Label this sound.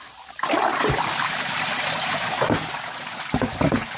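water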